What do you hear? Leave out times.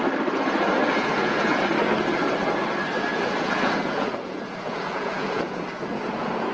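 Firefighting helicopters, including Kamov Ka-32 coaxial-rotor water bombers, running with the steady noise of rotors and turbines.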